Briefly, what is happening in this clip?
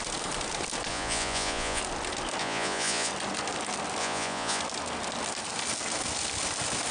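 Charcoal fire in a Weber kettle grill crackling and sizzling under racks of ribs while they are basted with thinned barbecue sauce: a steady hiss with scattered sharp crackles.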